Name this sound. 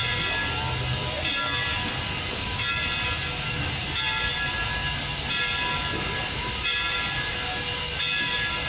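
steam locomotive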